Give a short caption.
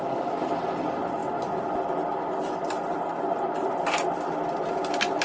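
Potting mix being crumbled off a plant's roots by hand into a plastic bucket: soft rustling and scattered crackle of falling soil and handled leaves, with a few sharper clicks, over a steady background hum.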